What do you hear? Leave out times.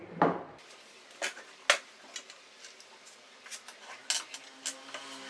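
Clattering knocks of an office chair's plastic and metal parts being handled and set down on a wooden desk during assembly.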